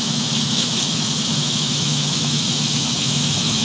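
Steady chorus of insects: a high, shrill hiss that runs on without a break.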